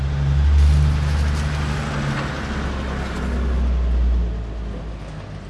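A deep rumble with a rushing hiss that swells about two seconds in and fades away after about four and a half seconds.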